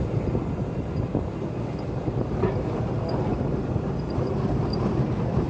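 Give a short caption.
Golf cart driving along a stamped-concrete path: a steady low rumble of its tyres and running gear.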